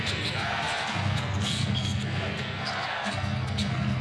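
Basketball dribbled on a hardwood court, a run of sharp bounces, with short sneaker squeaks, over steady arena crowd noise.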